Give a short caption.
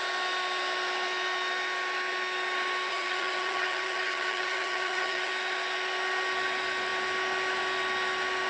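Electric heat gun running steadily, its fan blowing with a steady whine over a rushing hiss.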